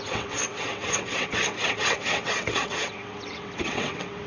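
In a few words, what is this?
hand saw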